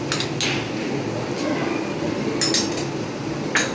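Several light clinks of kitchenware, coming roughly in pairs, over a low steady hum.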